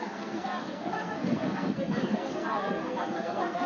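Several people's voices talking over one another, with no break.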